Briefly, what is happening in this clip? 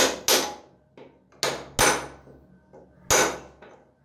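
Hammer blows on a motorcycle's steering head, knocking the steering stem loose: sharp metal strikes with a short ring, in short runs of two to five with pauses between.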